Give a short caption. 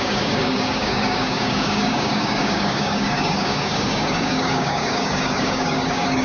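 6.5 hp single-cylinder petrol engine running steadily, driving a rice-husk grinding machine.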